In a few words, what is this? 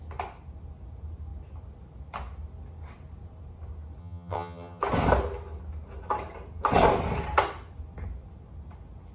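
cutoff saw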